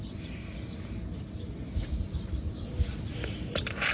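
Outdoor ambience with a low rumble and faint bird chirps, then a couple of sharp clicks and a brief burst of rustling noise near the end.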